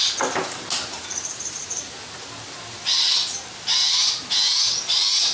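Long-tailed shrike (cendet) giving harsh, rasping calls, each under half a second: one at the start, then a run of four about half a second apart from a little past two and a half seconds in. A single sharp click comes about half a second in.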